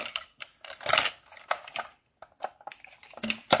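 A series of light clicks and knocks of hard plastic as a plastic toy vending-machine tube and the small plastic capsule it has just released are handled and set down on a table.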